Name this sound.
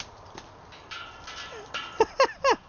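dog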